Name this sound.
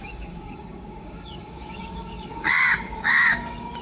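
crow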